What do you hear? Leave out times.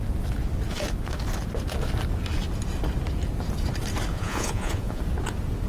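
Stiff die-cut cardstock fold-out pages of a ring-bound scrapbook journal being unfolded and pressed flat by hand: rustling paper with a series of crisp clicks and taps.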